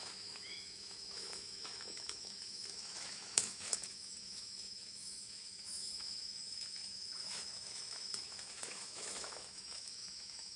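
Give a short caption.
Steady high-pitched insect chirring throughout.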